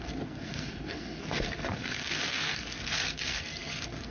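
Plastic wrapping crinkling and tearing as it is pulled off a new brake rotor, with two sharp clicks near the middle.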